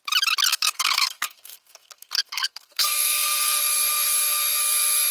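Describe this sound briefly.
Metal lathe running with a steady whine while turning a steel pulley blank.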